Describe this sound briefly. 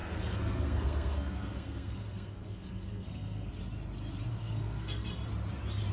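A low rumbling background noise.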